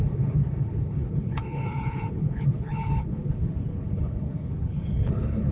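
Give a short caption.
Steady road and engine rumble of a car driving on a highway, heard from inside the cabin.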